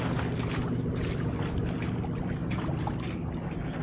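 Water splashing and trickling along the hull of a Pearson 26 sailboat under way, in short irregular splashes over a steady low rush.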